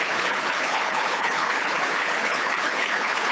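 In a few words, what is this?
applause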